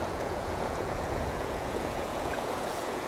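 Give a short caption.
Steady rushing of a shallow, rocky river flowing over and around boulders, an even wash of water noise.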